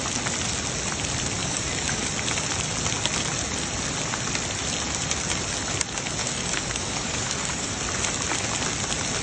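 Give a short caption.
Heavy rain mixed with small hail pelting a wooden deck and lawn: a steady, even hiss with scattered sharp ticks of hailstones striking.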